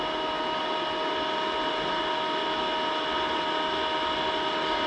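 Projector's cooling fan running steadily: an even hiss with a few faint, steady whining tones.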